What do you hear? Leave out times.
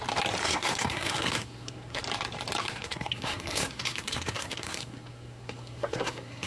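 Fingernails tapping and scratching on a cardboard model-kit box, the box being opened and its paper instruction booklet handled, close to the microphone in ASMR style. Scattered sharp taps and clicks.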